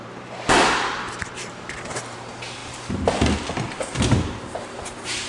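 A refrigerator-freezer door swung shut with a slam about half a second in, the loudest sound, followed by several knocks and bumps as kitchen cabinet doors are opened.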